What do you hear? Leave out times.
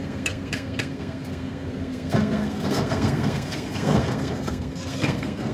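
Diesel engines of a Hyundai tracked excavator and a dump truck running steadily, with frequent metallic clanks and clattering of broken rock as the excavator digs and loads stone.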